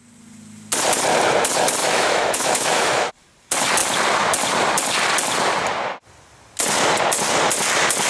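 Rapid fire from AK-74-pattern rifles in 5.45x39, several shots a second, in three long strings broken by short pauses.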